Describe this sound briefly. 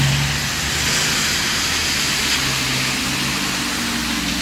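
City buses and cars driving past on a rain-wet road: tyres hissing on the wet asphalt over the rumble of bus engines.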